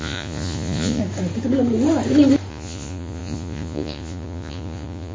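Wordless humming with a wavering pitch for about a second and a half, cut off suddenly, over light rustling as pizza slices are pulled from cardboard boxes. A steady low electrical hum runs underneath, with a couple of faint clicks later.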